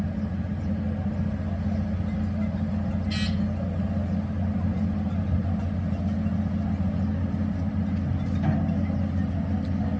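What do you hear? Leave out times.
Doosan hydraulic excavator's diesel engine running steadily under load as the hydraulics raise the boom and curl the stick.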